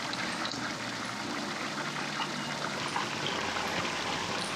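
Water from a fountain spout pouring and splashing steadily into a stone basin and drain.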